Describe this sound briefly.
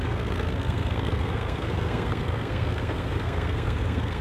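Avro Lancaster bomber's Rolls-Royce Merlin V12 engines running steadily at low power on the ground, a deep even drone with propeller noise.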